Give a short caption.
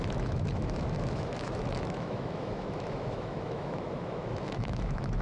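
Typhoon-force wind gusting hard on the microphone over the roar of storm surf breaking on a breakwater, with frequent crackling buffets.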